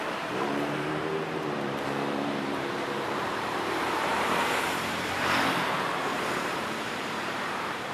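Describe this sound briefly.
Steady city street traffic noise.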